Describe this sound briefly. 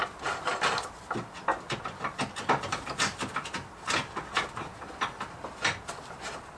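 Hand tools working on metal car suspension parts: a run of short, irregular scraping and clicking strokes.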